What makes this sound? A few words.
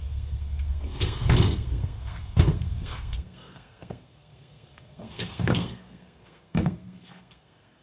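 handling noise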